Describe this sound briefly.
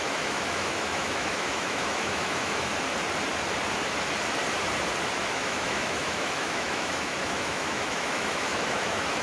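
Heavy rain pouring steadily onto leaves, bare earth and a paved path: a dense, even hiss with no single drops or thunder standing out.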